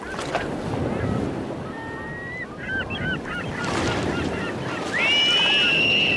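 Seaside ambience: a steady wash of surf with birds calling over it. Short wavering calls come about two seconds in, then longer calls that rise and hold their pitch, repeating from about five seconds in.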